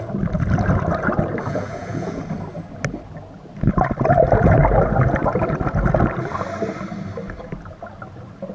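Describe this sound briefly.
Scuba breathing underwater through a regulator.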